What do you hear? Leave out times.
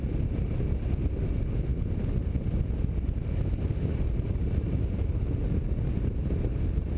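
Kawasaki Versys motorcycle cruising at a steady speed: a constant low rumble of wind rushing over the camera microphone, with the engine running evenly underneath.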